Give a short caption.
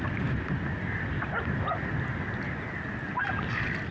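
Wind and water around a small fishing boat.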